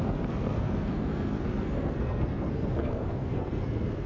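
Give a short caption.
Steady, heavy wind rush on the camera microphone of a Yamaha WR250X motorcycle at road speed, with the bike's engine running underneath.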